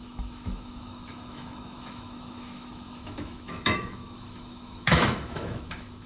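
Aluminium kettle and cooking pots knocking against each other and the gas stove's grates: a few sharp metal clanks with a short ring, the loudest about four and a half seconds in, over a faint steady hum.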